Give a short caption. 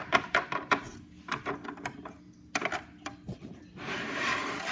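Handling noise from plastic toys being moved about.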